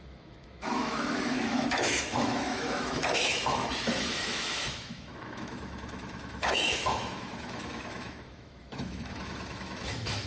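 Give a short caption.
WT11 automatic steel rule bending machine running, its feed and bending head making a continuous mechanical whirr. Sharp knocks come from the bending tooling a few times, and a steadier hum runs between them.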